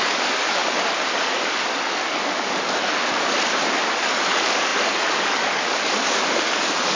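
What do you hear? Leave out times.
Small waves washing steadily over a shallow river sandbar: a constant rushing hiss with no breaks.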